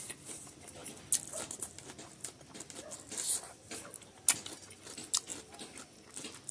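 A person chewing a mouthful of rice eaten by hand, close to the microphone: faint, wet mouth clicks and smacks at irregular moments, with one sharper click a little past halfway.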